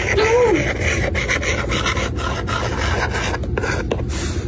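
An Apple Pencil's fine-point replacement tip tapping and scratching across an iPad's glass screen in short, irregular strokes as a word is handwritten. A brief rising-and-falling tone sounds about half a second in.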